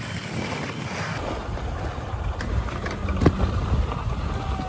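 Skis hissing over soft snow with wind rushing on the microphone while skiing downhill, and one sharp clack about three and a half seconds in.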